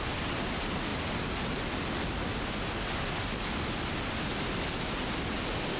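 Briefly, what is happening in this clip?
Heavy wind rush on the microphone from a moving motorcycle, with the bike's engine running underneath.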